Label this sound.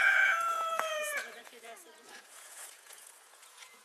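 rooster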